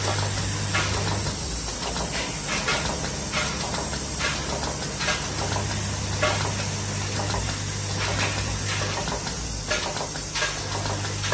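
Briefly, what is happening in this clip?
Automatic brazing machine for copper terminals running.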